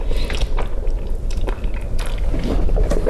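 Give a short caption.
Close-miked chewing of soft noodles, with a metal fork clicking and scraping against a glass bowl in many irregular sharp ticks.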